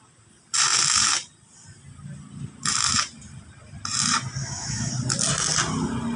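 Stick (arc) welding on a steel gate frame: the arc is struck in five short crackling, hissing bursts of about half a second each, the short starts of tack welds, and settles into a steadier run near the end. A low hum builds underneath.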